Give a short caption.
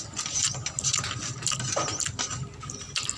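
Close-miked eating sounds: fingers squish and mix watery panta bhat on a steel plate, with crunchy chewing and many sharp little clicks.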